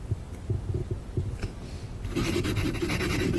Sound effects > Objects / House appliances
Sounds of writing several words with a pencil on an old notebook with thin paper sheets, with some paper sounds. Recorded with Zoom H2.